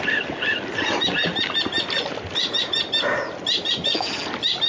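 Old fishing reel squeaking in a quick rhythm as the line is wound in, the squeaks coming faster in the second half; the reel is worn with age.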